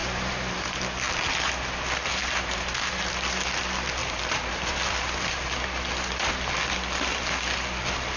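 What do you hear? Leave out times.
Plastic mailer bag crinkling and rustling in irregular crackles as it is handled and cut open with scissors.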